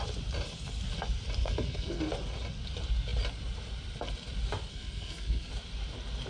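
Sliced onion rings sizzling in hot oil in a frying pan while a wooden spoon stirs them, knocking and scraping against the pan at irregular moments, over a low rumble.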